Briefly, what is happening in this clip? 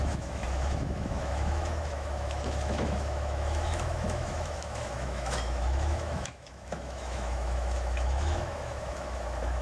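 Diesel engine of an old lattice-boom crawler crane running steadily under load, with a steady machinery drone, while it holds and slews a narrowboat on its slings.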